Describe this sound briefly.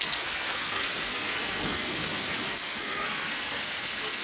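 Rain falling steadily in a thunderstorm, with low rumbles of thunder swelling now and then under the hiss of the rain.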